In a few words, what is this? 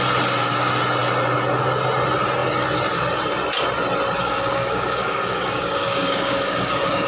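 excavator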